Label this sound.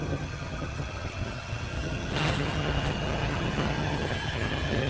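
rumble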